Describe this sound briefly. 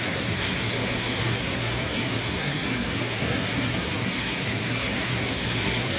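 Steady rain falling, a continuous hiss.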